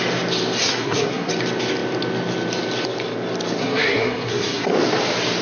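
Large kitchen knife cutting through raw shark meat on a wooden cutting board: scattered soft clicks and one heavier knock about four and a half seconds in, over a steady background hum.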